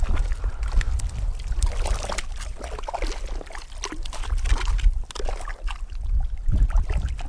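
Wind buffeting the microphone in a steady low rumble, over short splashes and sloshing of water as a hooked brook trout thrashes at the surface near the shore.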